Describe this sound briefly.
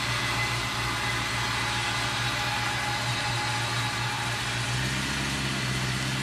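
Vehicle engine idling with a steady low hum.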